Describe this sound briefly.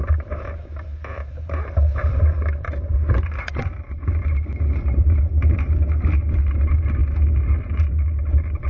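RS300 sailing dinghy's hull running fast through short chop.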